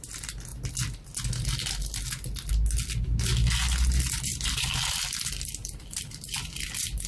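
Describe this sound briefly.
Plastic piping bag crinkling as it is squeezed, with scattered small clicks of round beads dropping onto a bed of beads in a glass dish.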